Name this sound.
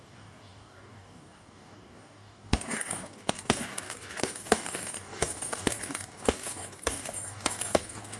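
punching bag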